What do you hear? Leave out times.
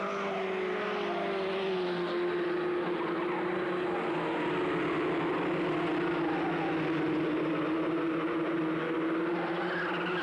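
Formula Ford 1600 single-seater racing cars, each with a Ford Kent 1.6-litre four-cylinder engine, running at racing speed as the field goes by. A continuous engine drone, fairly steady in pitch.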